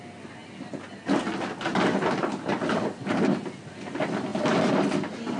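Plastic carrier bag rustling and crinkling in irregular bursts as cats scramble inside and under it, starting about one and a half seconds in.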